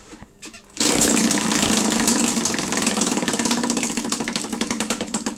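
Tabletop prize wheel spun by hand, its paddle clicking rapidly against the pegs from about half a second in, the clicks spreading out as the wheel slows and stopping near the end.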